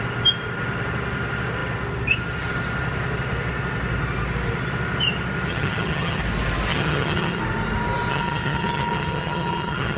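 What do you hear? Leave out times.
Roadtec cold planer's diesel engine running steadily, with a steady high whine, as the machine crawls on its tracks up ramps onto a low-bed trailer.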